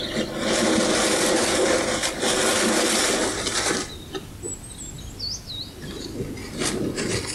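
Badger rustling and scraping through dry leaves and soil, loud for about three seconds and then quieter, with a few faint bird chirps about four and a half seconds in.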